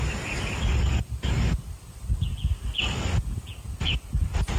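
Low, gusty wind rumble outdoors, with about five short bird chirps in the second half.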